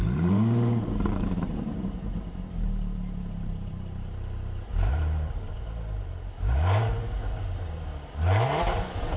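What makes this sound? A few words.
car engine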